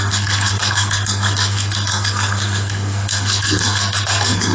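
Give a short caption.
A fork beating eggs with grated pecorino, parmigiano and pepper in a bowl for carbonara: rapid, steady clicking of the tines against the bowl. A steady low hum runs underneath.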